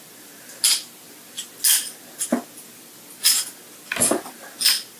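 Fidget spinners being handled and fitted together: about nine sharp clicks and light knocks at irregular intervals.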